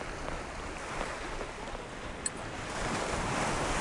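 Waves breaking and washing over the boulders of a rock jetty, with wind buffeting the microphone. The wash swells a little louder about three seconds in.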